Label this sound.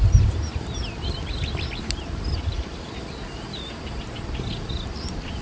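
birds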